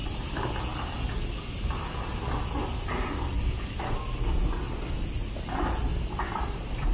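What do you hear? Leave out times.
Insects trilling in a steady, high chorus.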